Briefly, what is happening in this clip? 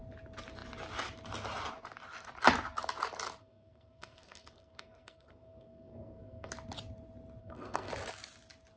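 Cardboard and paper sleeve of a fried fruit pie being torn open and crinkled in the hands, in separate bursts of tearing and crackling with pauses between them.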